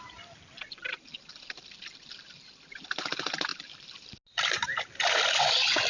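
A hooked fish splashing and thrashing at the water surface as it is hauled in on a bamboo pole line, starting about four seconds in and lasting about two seconds. A short run of rapid faint clicks comes just before it.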